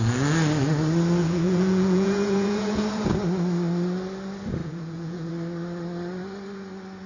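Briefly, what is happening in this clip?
Rally car's engine approaching from afar, its note dropping as it slows for a gravel hairpin.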